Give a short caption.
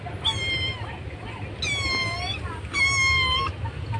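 Kittens meowing for food.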